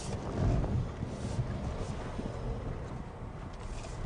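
Kia Telluride X-Pro SUV crawling over a dirt off-road trail: a steady low rumble of engine and tyres, with wind noise on the microphone.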